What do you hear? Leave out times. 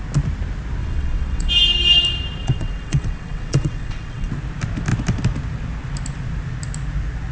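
Computer keyboard keystrokes and mouse clicks, scattered taps over a low steady hum.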